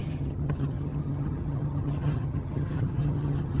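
Wind buffeting the camera's microphone, a steady low rumble, with a faint knock about two-thirds of a second in and fabric rubbing over the microphone near the end.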